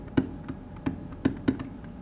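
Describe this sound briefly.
Stylus tapping and clicking on a tablet screen while handwriting.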